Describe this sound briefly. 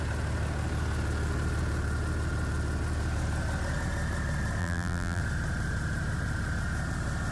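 John Deere 6068TF 6.8-litre turbocharged inline-six diesel engine running steadily on a test run.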